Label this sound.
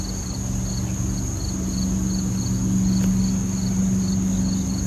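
cricket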